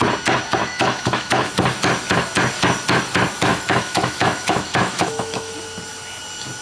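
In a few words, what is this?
knocking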